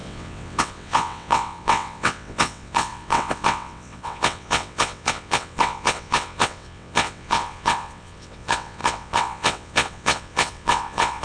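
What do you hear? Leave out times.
Knife chopping water snake meat on a round wooden chopping block.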